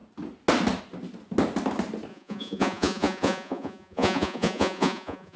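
Boxing gloves striking handheld focus mitts: a series of sharp slaps, about twenty punches thrown in quick bursts of two to four.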